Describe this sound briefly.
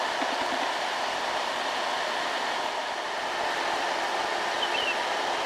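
Diesel cargo truck engines running steadily as loaded trucks climb an uphill road, a continuous drone.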